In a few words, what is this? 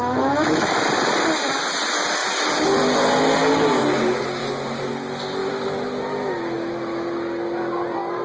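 race car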